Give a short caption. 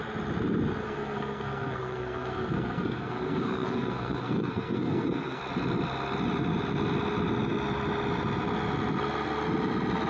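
Kubota M6040SU tractor's four-cylinder diesel engine running steadily as it pulls a rotary tiller through wet paddy mud, its pitch wavering slightly. Gusts of wind buffet the microphone.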